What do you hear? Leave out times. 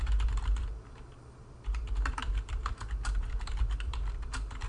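Typing on a computer keyboard.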